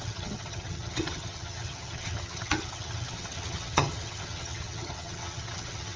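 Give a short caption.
Besan batter pakoras deep-frying in ghee in a kadhai: a faint, steady sizzle. A few light clicks of a perforated slotted spoon against the pan break in as the pakoras are turned.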